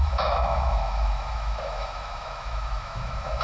Utena, Lithuania, metallic football gates
light rain. contact microphones placed on metallic football gates on kids playground
2 July, ~17:00